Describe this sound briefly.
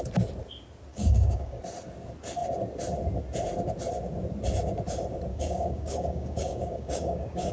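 Blue felt-tip marker scratching faintly on paper in quick back-and-forth colouring strokes, over a steady low hum.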